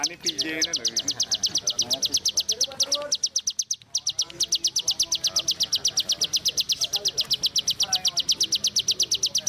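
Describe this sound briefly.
Small songbird singing a very fast, unbroken trill.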